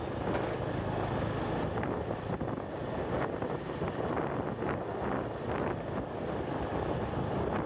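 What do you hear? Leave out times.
Small motorcycle engine running steadily while riding, with wind buffeting the microphone.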